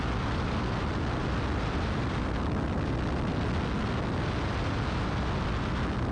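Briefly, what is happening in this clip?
Beechcraft Bonanza B35's piston engine and propeller running steadily under heavy wind rush on an outside-mounted camera, as the plane banks onto final approach and lines up with the runway.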